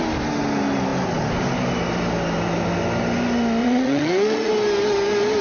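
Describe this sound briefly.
1979 Scorpion Whip TKX snowmobile's two-stroke engine running on the trail, its pitch rising and falling with the throttle.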